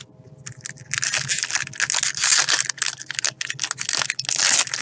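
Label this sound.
foil wrapper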